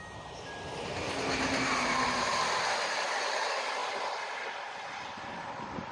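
Locomotive-hauled passenger train passing at speed: a rush of wheel and rail noise swells to its loudest about two seconds in, then slowly fades as the coaches go by.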